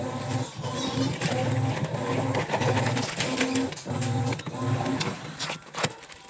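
Top-loading washing machine agitating a sudsy load, its motor humming in short strokes a little under once a second, with water sloshing and splashing as a hand stirs the clothes. The hum pauses about five and a half seconds in, leaving clicks and splashes.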